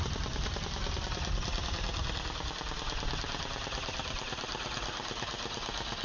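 Go Go Bird remote-control flapping-wing bird clattering overhead, its wings beating in a fast, steady chop of about ten beats a second. Wind rumbles on the microphone underneath.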